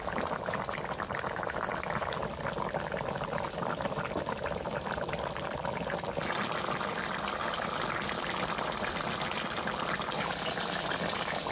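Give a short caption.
Pork and potato curry boiling in an open metal kadai, a steady crackling bubble as the gravy cooks down to thicken.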